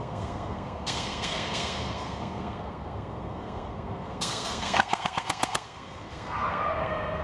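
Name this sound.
airsoft gun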